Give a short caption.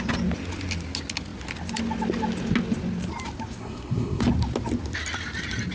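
Scattered small clicks and light taps of tiny screws, a screwdriver and plastic DSLR body and battery-grip parts being handled and set down.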